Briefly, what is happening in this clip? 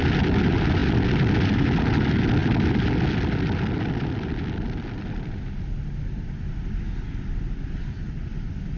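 Wind and road noise from a moving car, heard at an open side window.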